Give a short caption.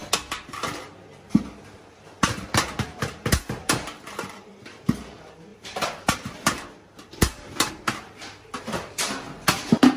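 A small hammer striking the rim of a galvanized sheet-steel bucket, sharp metallic taps in quick runs with short pauses between.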